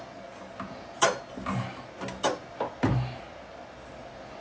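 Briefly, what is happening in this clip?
About ten irregular clicks and knocks from handling a flexible corrugated metal exhaust pipe while fitting it to a diesel air heater.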